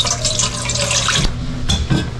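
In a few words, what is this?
pouring liquid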